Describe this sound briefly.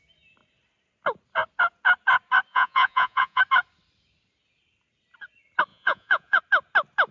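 Wild turkey calling.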